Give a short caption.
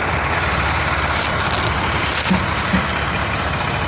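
Eicher 5660 tractor's three-cylinder diesel engine running steadily under load as it pulls a trailer heavily loaded with sugarcane.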